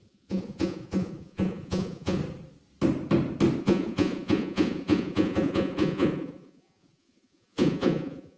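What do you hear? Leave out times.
Hammer driving nails into a wooden board on a wall frame.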